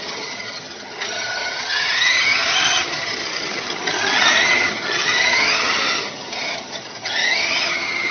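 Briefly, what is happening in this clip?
Electric RC short course truck's motor whining up and down in repeated throttle bursts, a rising whine with each burst of speed and a falling one as it slows. Its 2.8-inch tyres make a rough noise on the concrete driveway.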